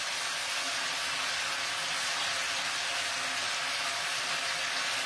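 Chicken rolls wrapped in pancetta frying in a pan, a steady sizzle.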